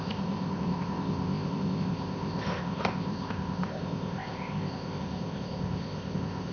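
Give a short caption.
A steady low hum runs under a few scattered light clicks and taps from biscuits and a spoon being handled in a glass dish.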